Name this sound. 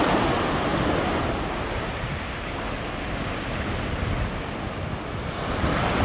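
waves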